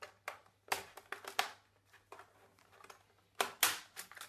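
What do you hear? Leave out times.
Plastic snap clips of a Dell Inspiron 15R SE 7520 laptop's bottom access cover cracking and clicking as the panel is pried off by hand with some force. The clicks come in several bursts.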